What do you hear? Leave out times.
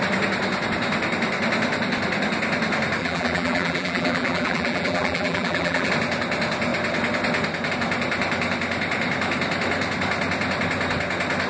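Automatic paper bag making machine running steadily, with a dense, rapid mechanical rattle and a faint steady whine.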